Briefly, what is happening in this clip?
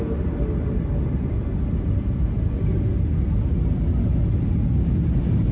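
Passenger coaches of a departing electric-hauled train rolling past on the rails, a low rumble of wheels and bogies that grows as the train gathers speed, echoing in an underground station.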